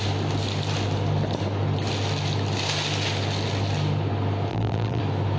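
A steady low machine hum runs throughout, over a hiss that swells and fades a few times. The swelling hiss is plastic bag rustle as a spatula spoons soft topping batter into a plastic piping bag.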